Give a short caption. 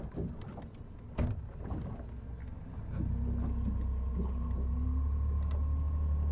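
Irregular knocks and thumps aboard a small fishing boat.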